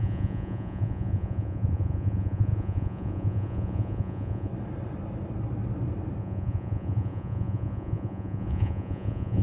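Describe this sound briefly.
Steady low road and engine drone of a car being driven, heard from inside the cabin.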